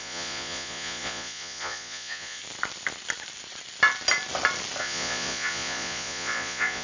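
Sliced green onions sizzling in hot grapeseed oil in a wide pan, stirred with a wooden spoon: scallion oil being made, the first stage of a stir-fry. A steady hiss with sharp clicks and knocks of utensils against the pan, loudest about halfway through.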